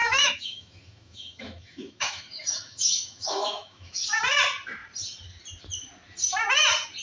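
Indian ringneck parakeet chattering close up: soft high chirps throughout, broken by louder squawking calls about half a second in, around four and a half seconds, and again near seven seconds.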